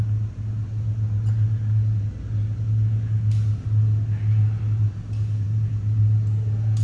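A steady low hum of workshop machinery, broken by a few short hisses and faint clicks.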